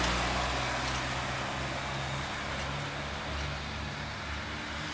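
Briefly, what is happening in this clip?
Road traffic: motor vehicles driving along the street.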